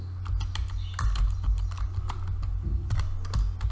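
Typing on a computer keyboard: a run of irregular keystroke clicks over a steady low hum.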